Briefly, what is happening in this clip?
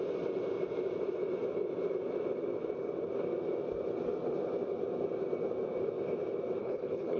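Waste oil burner running on forced air from a 12-volt bilge blower: a steady, loud rushing of flame and air, with a faint high steady tone over it.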